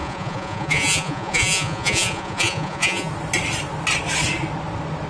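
Metal spatula scraping a wok in about eight quick strokes through the middle of the stretch, sweeping the last of the stir-fried water spinach out onto a plate.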